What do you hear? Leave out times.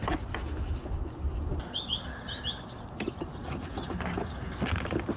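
Sharp plastic knocks and clicks as the Kärcher pressure washer's plastic housing and handle frame are handled on a wooden workbench.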